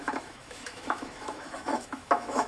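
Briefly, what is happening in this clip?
Irregular clicking, rattling and scraping of a large MIG wire spool being fitted onto the spool spindle of a Hobart Handler 140 wire-feed welder.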